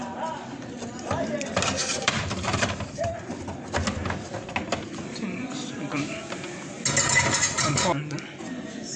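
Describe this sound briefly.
Indistinct talking that is not picked out as words.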